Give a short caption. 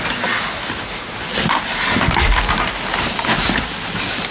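Handling noises as a loop station is moved: scattered clicks and rustles.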